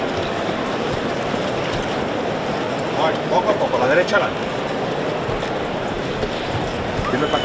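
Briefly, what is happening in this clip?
Steady hubbub of a large crowd's indistinct voices, with a few sharp clicks here and there.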